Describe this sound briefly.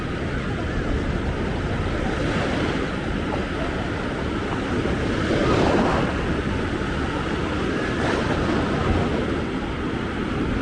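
Caspian Sea surf: small waves breaking and washing up a sandy beach in a steady rush.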